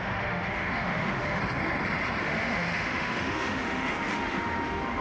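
Freight train rolling past at speed: a loud, steady rush of wheels and cars on the rails.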